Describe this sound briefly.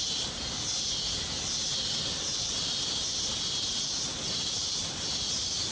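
Loud, high-pitched insect chorus.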